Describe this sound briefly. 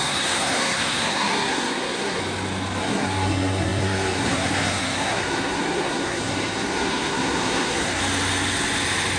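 Class 150 Sprinter diesel multiple unit running into the platform.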